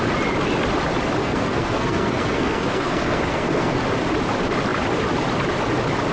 Mnt des Moulins, Serrières-en-Chautagne, France - Eaux vives
Les eaux vives de Lapeyrouse au dessus de Serrières en Chautagne, source d'énergie des moulins d'antan.
Auvergne-Rhône-Alpes, France métropolitaine, France, 3 June 2022, ~17:00